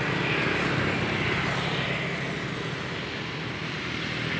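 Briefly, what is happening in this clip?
Road traffic: vehicles passing one after another, each swelling and fading.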